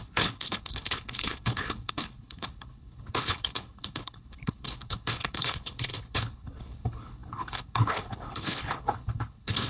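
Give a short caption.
LEGO plastic bricks and plates clicking and clattering as they are taken apart by hand and sorted through a loose pile of pieces: irregular sharp clicks throughout.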